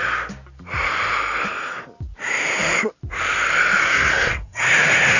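A failed two-finger whistle: five hard blows of rushing air past fingers held in the mouth, breathy with no clean whistle tone.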